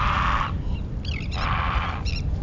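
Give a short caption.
Baitcasting reel being cranked in short spells.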